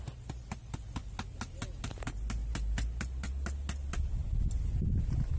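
A rapid run of sharp taps, about five a second for some four seconds, as a plastic colander is knocked against a metal pot of cooked rice. Low rumbling handling noise follows near the end.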